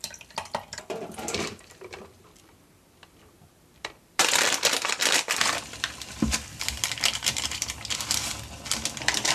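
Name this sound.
boiling soup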